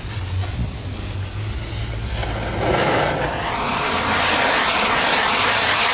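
Firework wheel spinning on a post, its burning tubes hissing as they spray sparks. The hiss swells into a loud rushing about three seconds in as the wheel flares, then eases slightly near the end.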